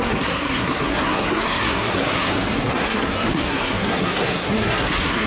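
Small waves breaking and washing over sand in shallow surf, a steady rushing wash, with wind buffeting the microphone.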